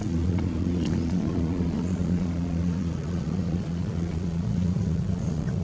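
A motor engine running steadily, a low hum with a few faint ticks over it.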